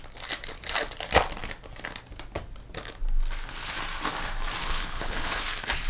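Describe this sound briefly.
Foil trading-card pack wrappers crinkling and tearing as packs are opened and the cards handled.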